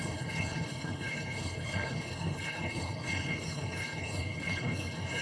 Kisutu, Dar es Salaam, Tanzania - Shree Santan Dharma Sabha / Evening Drum Ritual
In Tanzania there is a rather large population of people of Indian descent (although, as they explain, it is 'dwindling'). They built much of the city's inner neighbourhoods, in particular Kisutu which before independence (1961) used to be called 'Uhindini' –the Indian part, in Kiswahili. This recording was taken at the temple Shree Santan Dharma Sabha, which is located on Kistutu streets. After talking with some of the congregation members, and the chairman of the temple, we were allowed to stay for the evening session of drum listening –without much explanation. In the patio of the temple, there was a mechanical drum machine which started playing a repeating pattern for over 20 minutes. The bell heard was activated by a man.
18 October 2016